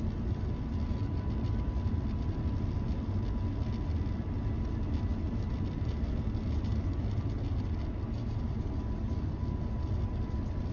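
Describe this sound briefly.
Cabin noise of an Airbus A350-900 at takeoff thrust from its Rolls-Royce Trent XWB engines: a loud, steady, deep rumble through the takeoff roll, liftoff and initial climb, with a low hum growing stronger in the latter part.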